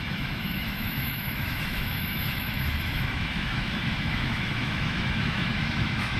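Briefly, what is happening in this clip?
Container freight train wagons rolling past: a steady rumble of wheels on rail.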